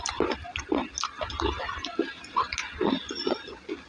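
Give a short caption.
Close-miked chewing of dahi vada, soft lentil fritters soaked in curd: irregular wet, sticky mouth clicks and smacks.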